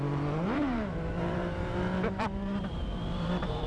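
Yamaha MT motorcycle engine pulling hard through two quick rises and drops in revs about a second apart, typical of upshifts, then holding a steady cruise. Wind rumble sits under it, and there is a single sharp click about halfway through.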